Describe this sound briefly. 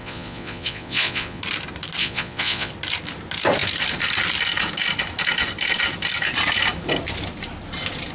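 A wrench clicking and clinking against metal as screws are driven through a steel sink bracket into nylon wall dowels, in close rapid bursts of clicks.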